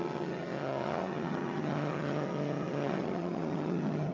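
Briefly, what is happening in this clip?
Ford 427 Windsor stroker V8 with fuel injection, run on an engine dynamometer: it idles steadily.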